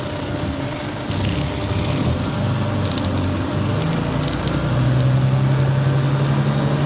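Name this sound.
bus engine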